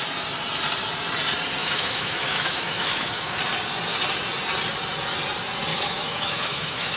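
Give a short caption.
Gas flaming torch of an automatic stone-flaming machine, hissing steadily as it flames the surface of a stone slab.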